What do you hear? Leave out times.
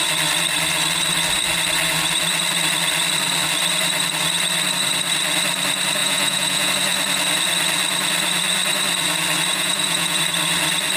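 Quadcopter motors and propellers droning steadily in flight, heard from a camera mounted on the frame.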